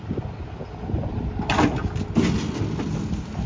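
Rear-loader garbage truck's engine idling with a steady low rumble, while bulky junk and wooden boards are tossed into its hopper with a few clattering knocks, two close together about one and a half seconds in and another near the end.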